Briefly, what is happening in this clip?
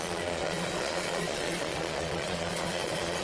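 Freight train of loaded flatcars rolling past close by: a steady rumble and clatter of steel wheels on the rails.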